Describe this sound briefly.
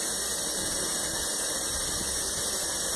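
Steady hiss that does not change, with a few soft low knocks here and there.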